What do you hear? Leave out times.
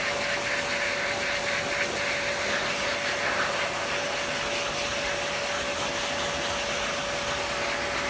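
Electric pet blower running steadily, blowing air through a cardboard-tube nozzle onto a wet parrot's feathers: an even rush of air with a constant motor whine.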